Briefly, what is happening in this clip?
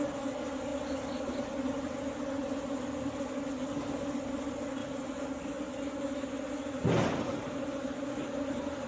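Steady buzzing hum of a honeybee colony at a hive box.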